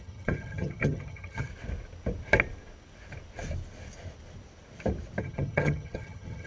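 A PVC 45-degree fitting being handled and test-fitted on a furnace's PVC flue pipe: irregular plastic knocks and clicks with rubbing and handling noise. The sharpest knock comes about two seconds in.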